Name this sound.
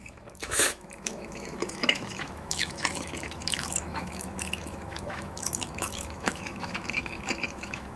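eating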